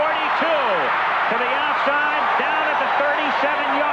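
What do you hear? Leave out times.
Large stadium crowd cheering loudly and steadily after an interception, a mass of many voices at once.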